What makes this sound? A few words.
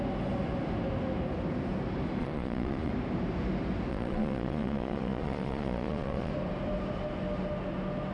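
metro train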